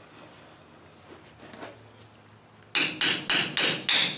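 A hammer tapping a part down into a Land Rover transfer box shifter housing. About two and a half seconds in come about six quick, ringing metal taps, roughly three a second.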